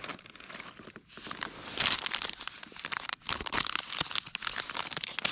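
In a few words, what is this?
plastic bag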